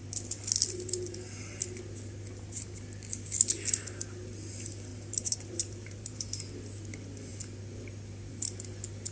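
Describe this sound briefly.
Heat-shrink tubing being worked by hand over a screwdriver shaft: faint irregular scratching and small clicks of plastic and metal.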